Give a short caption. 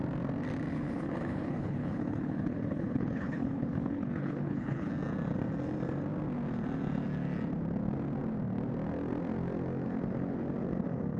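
Road traffic, mostly motorcycles with some cars, running past a railway level crossing. Their engines make a steady, continuous hum.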